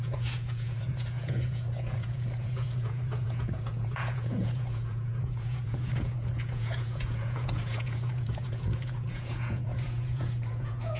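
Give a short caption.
Rottweiler puppies and an adult Rottweiler at play on a wooden floor: scattered light taps and knocks.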